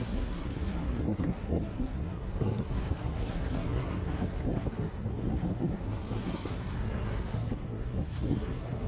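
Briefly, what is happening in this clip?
Wind buffeting an action camera's microphone while skiing downhill at speed, a steady deep rumble.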